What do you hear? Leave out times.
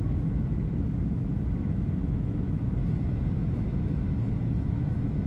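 Steady cabin noise of a Boeing 737 airliner on final approach: jet engines and rushing airflow heard from inside the passenger cabin, with the flaps extended.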